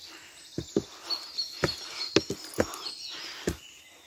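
Footsteps of a hiker walking down a forest trail of wooden log steps and packed dirt, a dull thud roughly every half second, with birds chirping faintly in the background.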